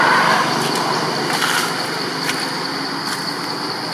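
Steady high-pitched drone of forest insects, with a few faint clicks in the middle.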